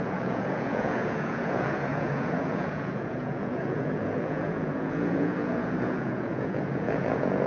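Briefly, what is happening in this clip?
Pack of racing karts running flat out on an indoor dirt oval, many small engines sounding together at once.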